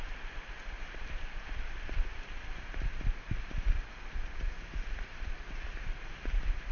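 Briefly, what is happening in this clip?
Wind buffeting the microphone of a camera on a moving bicycle, a gusty low rumble over a steady hiss of riding and road noise.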